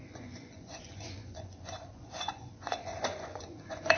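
Light metallic clicks and scrapes as a motorcycle piston's rings are squeezed by fingers and eased into the cylinder bore, with a few louder clicks near the end.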